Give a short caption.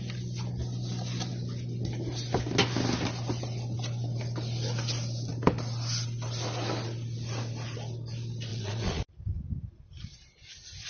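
Handling noise from unpacking a file safe.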